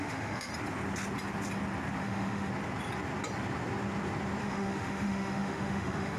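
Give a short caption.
A running engine, a steady mechanical noise.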